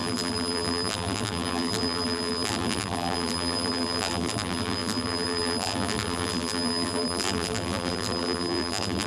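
Barbari bread production line running: a steady machine rumble and rattle as the conveyor carries dough rounds under the ridge-marking arms. A thin high whine runs throughout, with light irregular clicks.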